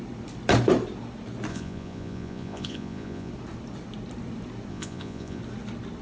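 Close chewing and soft wet mouth clicks of a person eating, with one short loud burst about half a second in.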